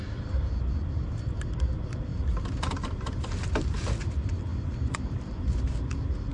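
Steady low rumble with scattered small clicks and taps as a small sea bass is handled and unhooked by hand.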